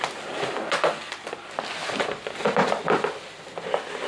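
Cardboard shipping box being handled and flexed as a case is worked out of it: scattered rustles, scrapes and knocks, the sharpest about a second in and a couple near three seconds in.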